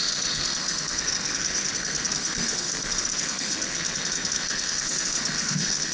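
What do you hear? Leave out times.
Swamp ambience.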